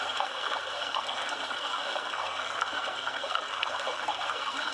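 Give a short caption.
Yellowstone River flowing: a steady rush of running water.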